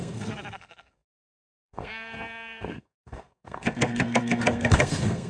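A Minecraft sheep's bleat: one wavering, pulsing 'baa' about two seconds in, lasting about a second. It is followed by a dense clattering, buzzing noise with a steady hum in it.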